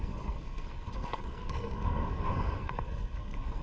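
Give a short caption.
Wind and water rushing and lapping against a small outrigger fishing boat at sea, a steady low rumble.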